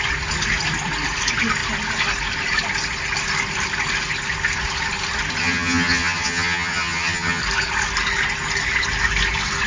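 Steady trickle of water running through a hydroponic tower, with a faint steady hum underneath.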